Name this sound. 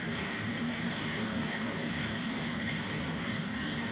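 skid-steer loader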